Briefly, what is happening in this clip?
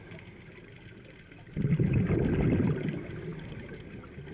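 Scuba diver's regulator exhaust heard underwater.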